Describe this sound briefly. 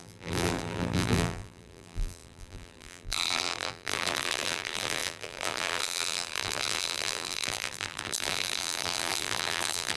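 Pots, pans and utensils clattering and scraping while breakfast is cooked, with irregular rustling stretches and several sharp knocks.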